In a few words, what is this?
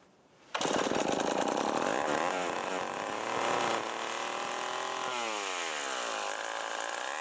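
chainsaw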